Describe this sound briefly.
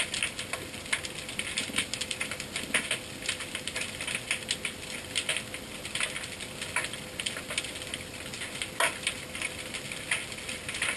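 Underwater crackle of many irregular sharp clicks.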